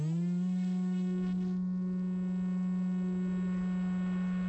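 Brushless electric motor and 7x5 propeller of a Teksumo foam flying wing, heard from a camera on board. Its whine finishes climbing in pitch in the first half second as it comes up to speed, then holds a steady pitch.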